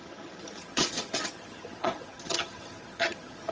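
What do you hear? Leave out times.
Craft supplies being handled and put down on a cutting mat: a handful of light, separate clicks and knocks, among them a small jar set down on the mat.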